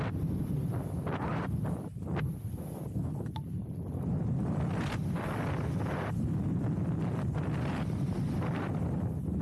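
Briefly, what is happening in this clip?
Wind rushing over the camera's microphone as a skier speeds down a powder slope, with skis running through the snow.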